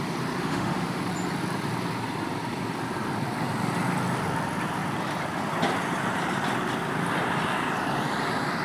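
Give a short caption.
Road traffic: many motorcycle engines running together, with heavy vehicles such as a tanker truck moving past.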